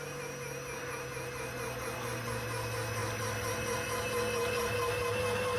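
Robart electric retracts lowering the main landing gear of a large RC model aircraft: a steady electric-motor whine with a low hum that slowly falls in pitch, growing gradually louder as the wheels come down.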